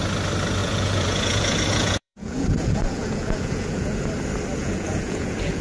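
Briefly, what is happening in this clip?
Motor vehicles running and driving past.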